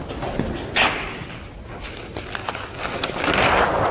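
Footsteps on a hard studio floor, a scattering of short taps, then a large sheet of paper rustling as it is handled near the end.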